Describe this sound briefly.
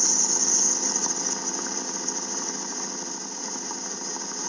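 Helicopter turbine and rotor noise as heard from aboard: a steady high hiss with rapid pulsing over several steady tones.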